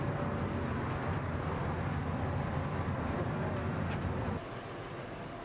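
Steady loud rumble of airport apron noise beside a parked airliner, with the machinery and vehicles of the tarmac. About four and a half seconds in it cuts off abruptly to the quieter room tone of an indoor hall.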